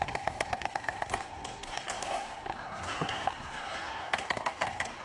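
Airsoft rifle firing rapid full-auto bursts, about a dozen shots a second: one burst in the first second and another, broken burst near the end.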